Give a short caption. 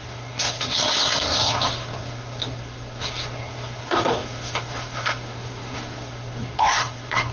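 Kitchen handling sounds from a plastic dumpling press and a small bowl on a countertop: a few sharp knocks.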